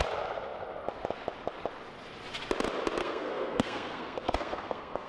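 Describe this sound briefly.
Large fireworks display: aerial shells bursting one after another, loud bangs layered over continuous rapid crackling and hissing, with no pause.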